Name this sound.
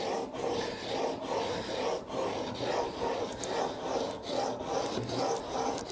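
sharpening stone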